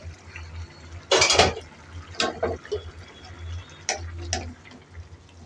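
A glass pan lid lifted off with a clatter about one and a half seconds in, then a spatula knocking and scraping a few times in a pan of simmering curry.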